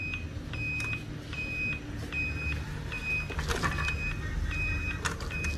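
Homemade RC wheelbarrow truck's electric drive motor and gears running, with a steady run of short high beeps like a reversing beeper, about two or three a second. There is a brief rattle about three and a half seconds in.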